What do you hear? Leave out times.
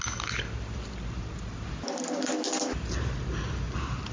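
Light crunchy clicks and ticks as heart-shaped glitter confetti is shaken from a small plastic jar onto slime, in scattered bursts.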